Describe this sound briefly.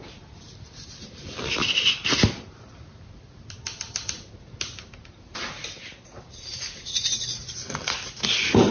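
Sequins and glitter shaken and tipped out of small plastic containers into a glass dish: short rustling pours in separate bursts, with sharp clicks and taps of the plastic containers being handled.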